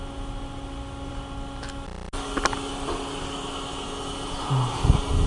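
Steady electrical hum of shop room tone, interrupted by an abrupt edit cut partway through, with a few low thumps near the end.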